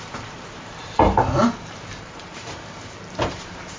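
Hot vegetables and broth gurgling and sizzling in a terracotta Römertopf clay baker fresh from the oven, a faint steady hiss, with a short louder bump about a second in and a smaller one past three seconds.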